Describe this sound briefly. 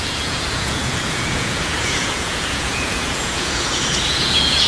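Outdoor ambience.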